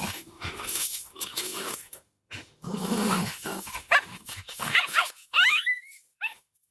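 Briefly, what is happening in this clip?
Rottweilers, an adult and a puppy, play-fighting: growling and barking in short bursts with brief pauses between.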